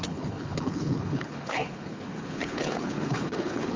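Movie soundtrack background between lines of dialogue: a steady noisy hiss with a few scattered short clicks and knocks, played back over a video call's screen share.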